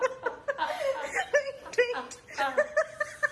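People laughing hard in short, repeated high-pitched bursts, with a spoken word near the end.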